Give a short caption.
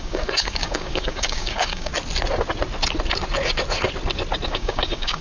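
Close-miked chewing of stir-fried wild celery and dried tofu: a dense run of wet mouth clicks, smacks and small crunches, with a few louder smacks among them.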